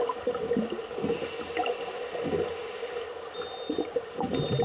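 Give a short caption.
Exhaled air bubbling out of a scuba diver's regulator, heard underwater as a loud gurgling rumble with crackling pops.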